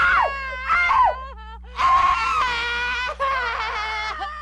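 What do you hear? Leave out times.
Several high voices screaming and wailing over one another, part of a soundtrack evoking witches burned at the stake.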